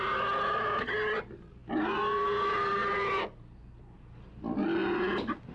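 A sow screaming in pain as she is beaten: two long, high squeals of about a second and a half each, then a shorter one about four and a half seconds in.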